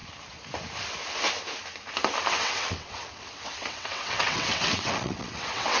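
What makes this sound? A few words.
bubble wrap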